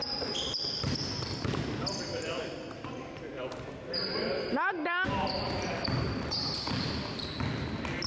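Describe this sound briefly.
Indoor basketball game on a hardwood gym floor: a basketball bouncing and sneakers squeaking in short high chirps, with players' voices echoing around the large hall.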